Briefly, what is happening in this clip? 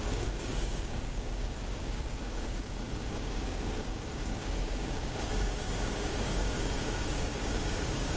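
Steady in-flight noise inside the flight deck of a C-17 Globemaster III at low level: the drone of its four turbofan engines and the rush of air over the cockpit, heaviest in the low end, with a few faint steady high tones.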